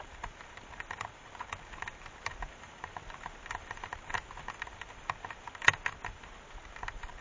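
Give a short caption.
Steady rain, with many sharp drip ticks among the patter.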